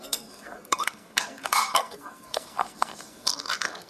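A metal measuring spoon clinking and scraping against a tin of baking powder as its lid is pried open: a string of small, irregular metallic clicks, busier near the end.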